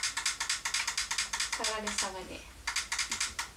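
A fast, even run of small clicks, like keys or buttons being pressed in quick succession, stopping about two seconds in for a short vocal sound, then a few more clicks before it goes quiet.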